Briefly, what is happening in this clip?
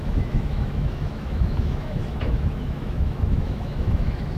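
Wind buffeting the microphone, a loud gusty rumble.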